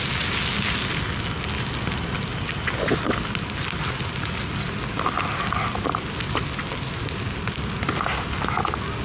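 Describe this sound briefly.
Small wood fire crackling in a Bushbox pocket stove, with frequent sharp, irregular pops.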